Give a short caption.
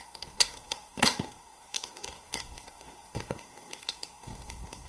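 LEGO Technic plastic parts clicking and clacking in the hands, many irregular sharp clicks.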